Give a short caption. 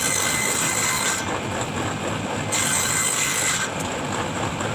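Table-mounted circular saw running steadily.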